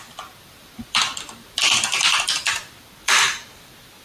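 Computer keyboard typing in short quick bursts of keystrokes, with one louder key stroke about three seconds in.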